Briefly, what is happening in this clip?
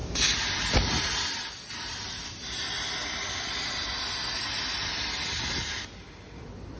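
Plasma torch of an Esprit Lightning CNC plasma cutter firing and cutting metal plate.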